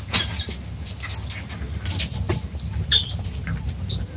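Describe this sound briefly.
Peafowl and other farm birds feeding on scattered grain.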